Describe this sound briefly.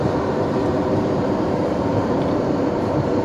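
Interior running noise of a Frankfurt Pt-type tram car in motion, a steady rumble and rattle from the passenger compartment.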